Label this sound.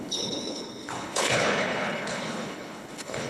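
badminton racket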